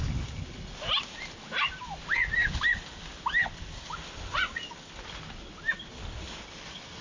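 Podenco hunting dogs yelping out of sight in the cane thicket: about a dozen short, high-pitched yelps in quick irregular succession, the hounds giving tongue as they work rabbits in the cover. A short low rumble comes right at the start.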